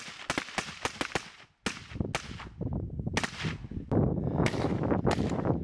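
Several suppressed rifles firing in a fast, irregular stream of overlapping shots. There is a brief break about one and a half seconds in, and the fire grows denser in the second half.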